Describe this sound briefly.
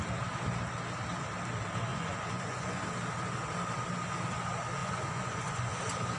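A steady, low mechanical drone with a constant high-pitched whine running through it, unbroken.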